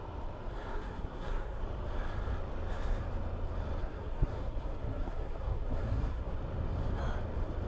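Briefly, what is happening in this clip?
A 150cc motorcycle being ridden, its engine and the road noise making a steady rumble.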